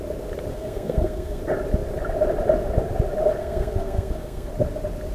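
Muffled underwater sound recorded by an action camera in its waterproof case: a faint steady hum with scattered soft knocks.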